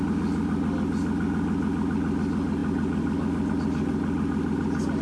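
Aston Martin Vanquish's V12 engine idling steadily, with no revs.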